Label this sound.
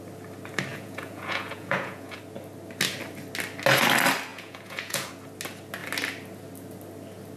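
cutlery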